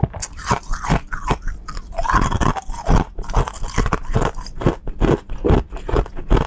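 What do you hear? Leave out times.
Thin ice cubes being bitten and chewed, a rapid, continuous crisp crunching picked up close by a clip-on microphone.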